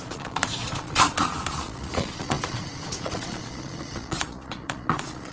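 Handling noise: scattered light knocks, taps and rustles as hands adjust the camera and move a cardboard mailing box, with one louder knock about a second in and another near the end. A faint steady hum runs underneath.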